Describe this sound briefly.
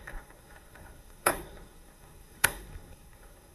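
Light clicks and taps of hardware being fitted inside a micro-ATX computer case.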